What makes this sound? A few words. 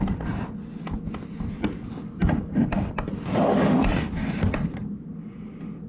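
handling noise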